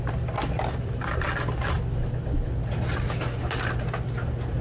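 Blister-carded Hot Wheels cars being handled, pulled from a cardboard case and set down on a stone countertop: light plastic clicks, card rustling and a few taps, the sharpest click about three and a half seconds in.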